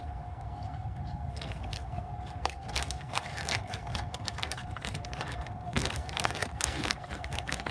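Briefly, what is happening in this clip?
Plastic packaging and a thin plastic bag crinkling and rustling as they are handled and unfolded, in irregular crackles.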